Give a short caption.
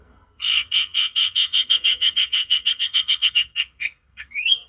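Common iora (sirtu) singing.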